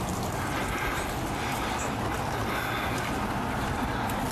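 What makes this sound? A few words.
footsteps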